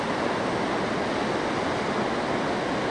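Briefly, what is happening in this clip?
Steady rush of a fast-flowing river's current, an even noise that does not change.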